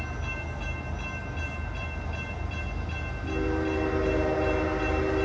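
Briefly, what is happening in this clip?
Union Pacific freight train locomotive blowing its horn for the crossing: two long blasts, a short one and a long one, over the steady rumble of the diesel engines.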